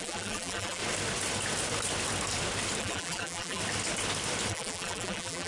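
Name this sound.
rain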